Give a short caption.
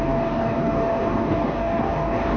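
Steady road and engine noise of a moving vehicle, picked up by a dashcam's built-in microphone, with a constant high hum over it.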